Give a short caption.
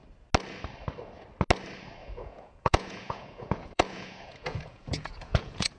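Semi-automatic pistol shots fired through an action-shooting stage: about two dozen sharp cracks, many in quick pairs, spaced irregularly, each with a short ring-off.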